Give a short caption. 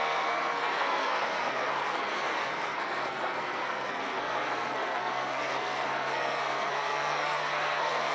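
Motorcycle engine running at a steady cruise, its low hum nearly buried under loud wind rush on the onboard camera's microphone.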